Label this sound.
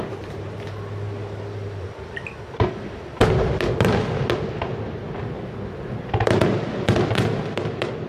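fireworks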